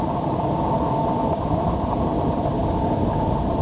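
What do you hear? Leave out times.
Airliner cabin noise on a night landing approach: the engines' steady rumble with a steady whine held over it.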